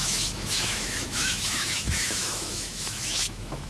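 Hands rubbing and stroking bare skin during a leg and foot massage: a run of swishing strokes about half a second apart that grow fainter after about three and a half seconds, with one short low thump about two seconds in.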